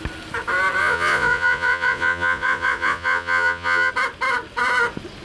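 A chicken clucking in a fast, even run of about five calls a second for around four seconds. Two sharp knocks come just before it starts.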